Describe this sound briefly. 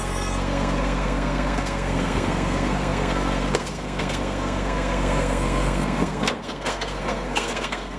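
Iveco Acco side-loader garbage truck's diesel engine running as it creeps up and stops at the kerb, with several short air-brake hisses and clunks.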